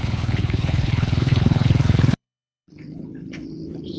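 Small motorbike engine running and growing louder as it comes closer, cut off abruptly a little before halfway. After a brief silence, a quieter outdoor background with a low steady hum follows.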